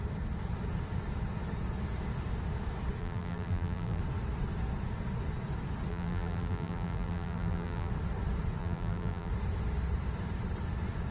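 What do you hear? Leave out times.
Steady low rumble of a semi-truck's diesel engine and tyres on a wet highway, heard from inside the cab.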